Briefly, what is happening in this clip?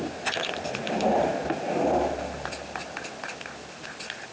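Scattered light clicks and taps of hand work at a painting table.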